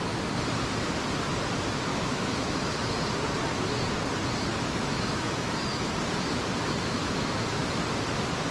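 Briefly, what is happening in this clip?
Waterfall running at very high water, a steady, even rush of falling water.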